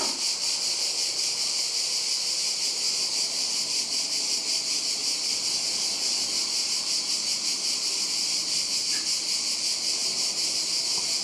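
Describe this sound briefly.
A steady, high-pitched chorus of insects chirping, unchanging throughout.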